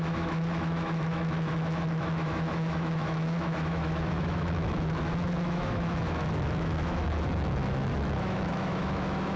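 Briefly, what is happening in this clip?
Flexify multirotor drone's motors and propellers running, heard from its onboard camera: a steady droning hum whose pitch wavers and shifts as the motors work to hold the craft in strong wind, over a constant rush of air.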